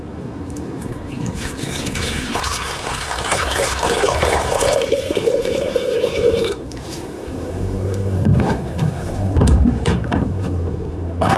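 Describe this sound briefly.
White vinegar poured from a plastic jug into a glass container.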